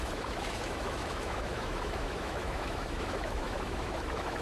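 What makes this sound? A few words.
water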